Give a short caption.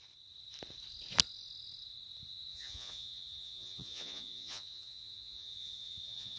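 Night insects chirring as a steady high-pitched chorus. Scattered light clicks and knocks of walking and handling run through it.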